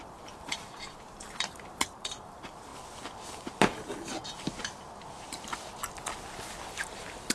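Irregular light clicks and crunches of a snack being bitten and chewed, shared between a person and a small dog, over a steady low background hiss; the sharpest click comes about three and a half seconds in.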